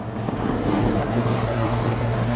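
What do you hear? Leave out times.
1993 Janitrol 4-ton central air-conditioner condenser running: the fan's air rushing over the microphone.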